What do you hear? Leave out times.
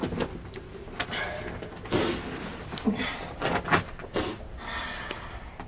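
Soft slaps, pats and taps as a sheet of naan dough is stretched and flipped between the hands, with a few short rustling bursts.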